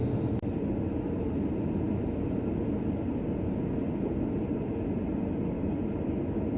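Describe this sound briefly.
Steady engine and road noise of a car driving, heard from inside the cabin.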